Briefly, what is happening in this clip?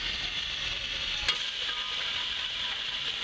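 1916 Erie Type B steam shovel working with its dipper raised: a steady hiss of steam from the machine.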